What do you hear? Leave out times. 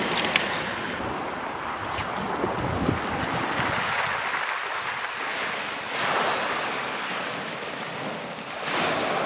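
Small sea waves washing in and out over a pebble beach, swelling and falling in several surges, with wind buffeting the microphone.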